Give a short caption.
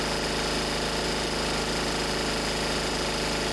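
Lister Petter AD1 single-cylinder air-cooled diesel generator set running steadily at its governed 3000 rpm.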